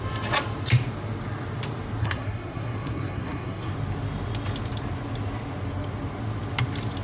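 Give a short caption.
Small sharp clicks and taps of multimeter probe tips against a phone circuit board's components and shields.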